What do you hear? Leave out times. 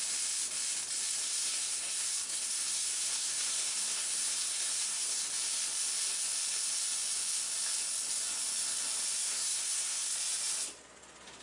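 Electric arc welding on steel.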